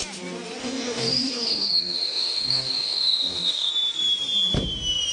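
Whistling firework on a burning pyrotechnic castillo: one long whistle begins about half a second in and slowly falls in pitch, and a single loud bang comes about four and a half seconds in.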